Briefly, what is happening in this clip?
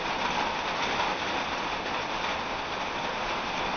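A steady, even hiss like rain.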